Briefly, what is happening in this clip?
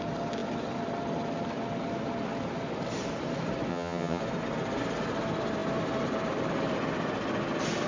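Diesel double-decker buses, among them an MCW Metrobus, running and manoeuvring at low speed.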